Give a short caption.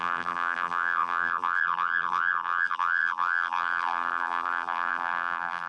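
Police car siren: a rising wail that holds its pitch.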